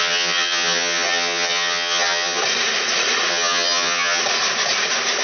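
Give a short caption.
The steam-hauled train of LNER Peppercorn A1 60163 Tornado rolling over station pointwork.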